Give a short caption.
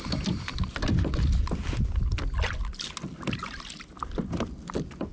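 Irregular knocks, taps and clicks of handling aboard a kayak as a hooked cod is brought in.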